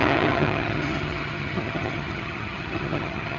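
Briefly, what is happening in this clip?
Single-car diesel railcar pulling away.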